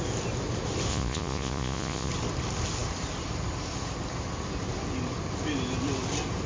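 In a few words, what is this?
plastic wrap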